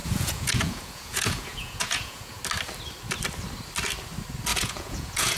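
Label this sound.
strikes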